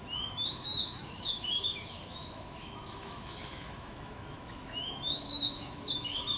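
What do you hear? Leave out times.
Songbird singing.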